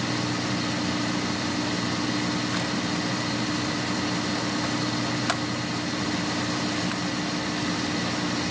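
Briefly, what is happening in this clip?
A steady mechanical drone with a low hum, running evenly without change, with a few faint clicks over it.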